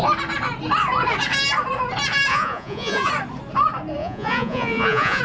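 Several young children playing, chattering and shrieking in high-pitched voices that rise and fall, with hardly a break.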